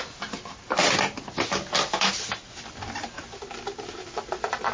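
Large spring-loaded latches on a heavy aluminum military equipment case snapping open: a string of sharp metallic clicks, loudest about a second in. Softer knocks and scraping follow as the lid is lifted off.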